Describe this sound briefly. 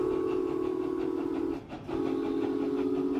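A train clattering steadily along its rails.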